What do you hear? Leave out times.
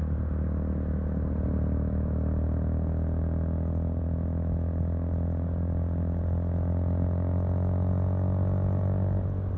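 Honda Grom's 125 cc single-cylinder engine running through a Zoom full-loop stainless steel aftermarket exhaust while riding in traffic, heard from a phone inside a leather jacket pocket.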